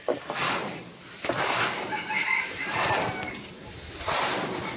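Hands scooping and turning dry cracked-corn feed in a plastic tub, a rustling hiss of grain that comes in waves about once a second. A chicken calls faintly in the background about one and a half seconds in.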